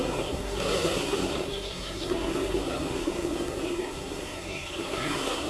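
Slow breathing close to the microphone, each breath swelling and fading over about two seconds, with small birds chirping faintly in the background.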